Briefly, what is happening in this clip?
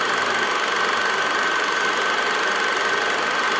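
8mm film projector running steadily: an even mechanical whir and clatter with a constant high whine.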